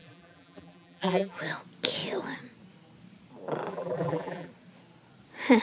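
A person's voice making a few short wordless sounds, one gliding up and down in pitch about two seconds in. A breathy, whisper-like stretch follows in the middle, with quiet gaps between.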